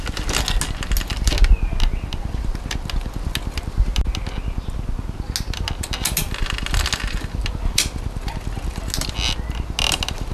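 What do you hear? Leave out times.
Bicycle drivetrain of a Shimano 105 11-speed road bike, cranked by hand, with the chain running and clicking as it is shifted across an 11-40 cassette.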